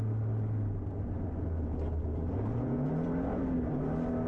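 Ford Ka RC5 rally car's engine heard from inside the cabin: it holds steady revs, drops back about a second in, then rises in pitch again from about two and a half seconds in as the car accelerates.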